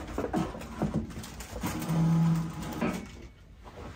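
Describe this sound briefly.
Clothes and packaging rustling as a chair and boxes are shifted by hand, with a few short knocks and scrapes.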